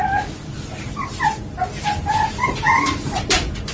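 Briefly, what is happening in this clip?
Shiba Inu puppy whining: a string of short, high, wavering whines that bend up and down in pitch.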